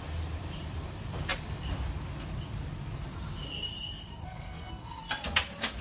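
Hankai Tramway streetcar running along the track, heard from inside the cab: a steady low rumble of motor and wheels with a high, intermittent wheel squeal on the rails. A short burst of clicks and knocks comes a little after four and a half seconds in.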